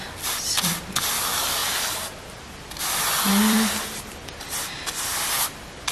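Wide flat paintbrush scrubbing blue paint across a stretched canvas in about four long strokes with short pauses between them. A short hummed vocal sound comes about three and a half seconds in.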